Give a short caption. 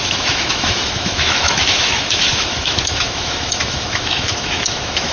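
Horses galloping and cantering on a dirt paddock, their hoofbeats falling in an irregular patter of thuds, with wind rumbling on the microphone.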